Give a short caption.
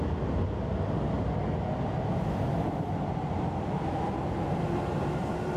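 Sendai Subway 1000-series train.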